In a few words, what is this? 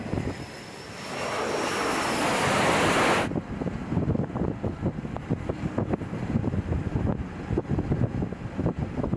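jet engine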